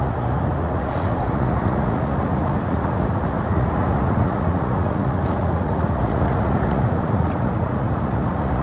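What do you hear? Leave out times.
Diesel locomotive engine running steadily at low power during a slow shunting move, with the rumble of the coaches and tank car rolling over the crossing.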